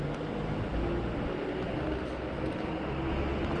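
Airport passenger minibus's engine running as it drives off, with a steady low drone and traffic noise.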